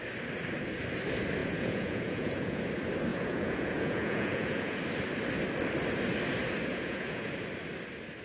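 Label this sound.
wind and sea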